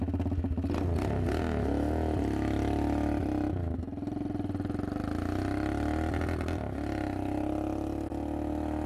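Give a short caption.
A 200cc Lifan 163FML single-cylinder four-stroke engine in a Doodlebug minibike is being ridden. It revs up and eases off several times, its pitch climbing with each pull. The owner judges the engine to run a little lean under load.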